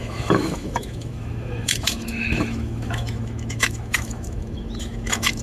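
Small hard objects being handled: a pocket knife giving scattered sharp clicks and light metallic clinks, about seven separate ticks, over a low steady hum.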